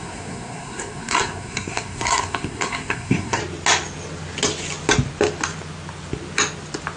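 Plastic parts of a Samsung wireless charger's housing clicking and tapping as the halves are fitted and pressed together: a dozen or so irregular sharp clicks, the loudest about three and a half seconds in.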